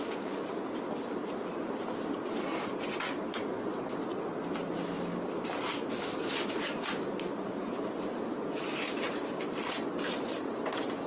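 Scissors cutting paper: scattered short snips and paper rustles over a steady background hiss.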